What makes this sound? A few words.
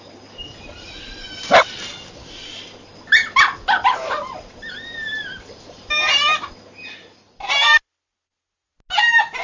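chicken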